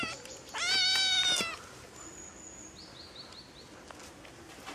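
A kitten meowing loudly twice: two high, drawn-out cries of under a second each, the second starting about half a second in.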